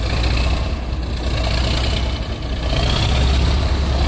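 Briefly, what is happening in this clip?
Class 37 diesel-electric locomotive's English Electric engine running, growing louder as it draws alongside with its train.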